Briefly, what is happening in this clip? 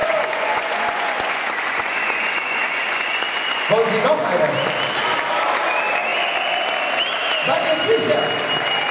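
Audience applauding steadily as the singing ends.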